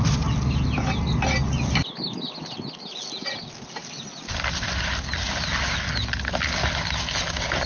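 Chickens clucking in the background, with scattered light knocks and clicks over a low rumble that drops out for about two seconds near the middle.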